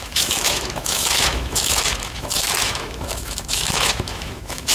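Thin pages of a Bible being leafed through by hand: a string of short papery rustles as the pages are turned one after another.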